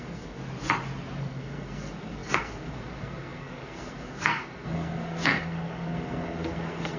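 Chef's knife slicing through a raw carrot and striking a wooden cutting board: four sharp cuts a second or two apart, with a few lighter taps near the end.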